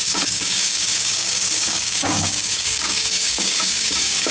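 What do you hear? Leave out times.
Pork and pork liver pieces sizzling loudly in hot oil in a wok, starting suddenly as the meat hits the pan.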